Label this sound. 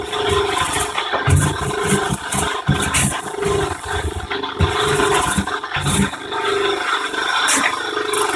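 laminating roller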